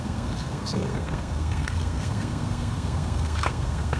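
Low, steady rumble of handling noise on a hand-held phone microphone, with a few faint clicks.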